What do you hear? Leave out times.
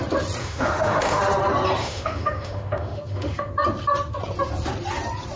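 Broody white Aseel hen clucking repeatedly while sitting on her eggs in a straw nest.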